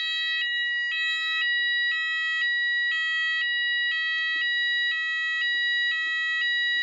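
Fire alarm sounders driven by a Menvier (Alto) MF200 fire alarm panel, set off from a manual call point: a loud steady high tone together with a two-tone signal that switches pitch about every half second. The alarm cuts off suddenly near the end.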